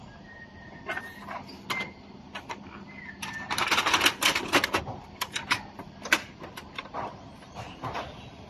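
Plastic clicks and clatter of a Brother HL-L2320D laser printer's drum unit and toner cartridge being slid into the printer, densest and loudest about four seconds in, then scattered single clicks and knocks as it seats and the front cover is closed.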